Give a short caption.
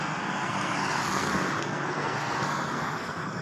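Road traffic heard from a moving vehicle.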